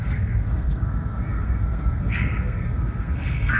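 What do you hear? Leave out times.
Bird calls.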